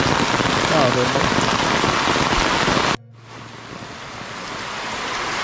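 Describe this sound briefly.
Heavy tropical rain pouring steadily on a village house and its surroundings.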